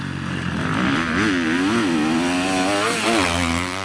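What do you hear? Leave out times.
Enduro dirt-bike engines revving up and down under load, one bike after another, with pitch rising and falling through throttle changes.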